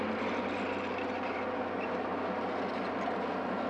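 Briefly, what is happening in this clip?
EMD FP7A diesel locomotive with its 16-cylinder 567 engine running steadily as it pulls a passenger train toward and past the listener.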